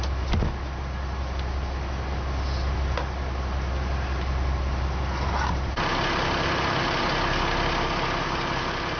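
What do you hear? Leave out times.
Fishing boat's engine running steadily, a deep hum.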